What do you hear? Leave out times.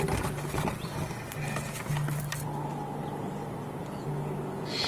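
Handling noise from a hand-held camera being moved.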